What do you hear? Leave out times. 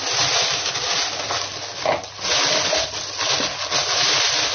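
Tissue paper rustling and crinkling as it is handled and pulled out of a cardboard box, with a steady run of small crackles.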